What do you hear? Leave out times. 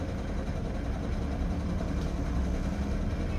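Single-piston air compressor, driven by a 0.5 hp Crompton single-phase electric motor, running steadily as it pumps air into its 40-litre tank, with a fast, even pulsing from the piston.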